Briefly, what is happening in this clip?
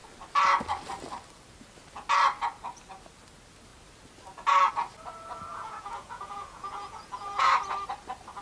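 Chickens calling.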